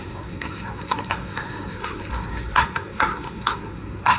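A hand squishing and mixing thick, wet poha-and-oats batter with chopped onion in a glass bowl: soft irregular squelches with a few sharper wet smacks, the loudest cluster near the end.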